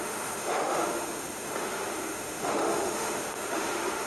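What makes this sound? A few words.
breathing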